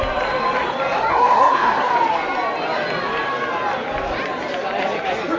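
Voices calling and shouting across an open-air football pitch during play, several overlapping, with one long drawn-out call about one and a half seconds in.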